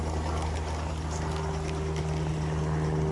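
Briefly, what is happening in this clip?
Electric motor and gearing of a battery-powered gauge 1 model locomotive running.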